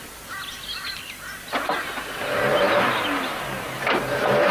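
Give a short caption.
Camper truck's engine running while its tyres slide and crunch on gravel, the vehicle slipping over a drop.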